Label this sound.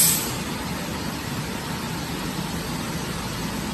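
glass cutting machine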